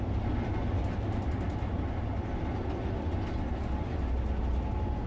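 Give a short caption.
Interior drone of a Scania OmniLink three-axle bus under way: its biodiesel engine and road noise give a steady low rumble.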